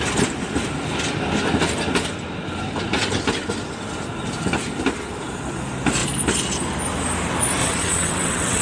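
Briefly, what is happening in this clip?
Trams running on street track amid road traffic. An articulated tram clatters over rail joints and points.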